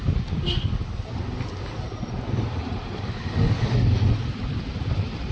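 Wind buffeting the microphone and engine rumble from a motorcycle being ridden, a dense, uneven low rumble that swells briefly about two-thirds of the way through.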